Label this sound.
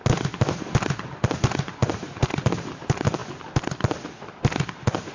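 fireworks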